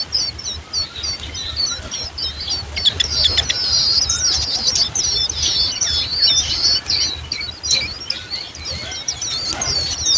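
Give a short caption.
Tailorbird nestlings begging.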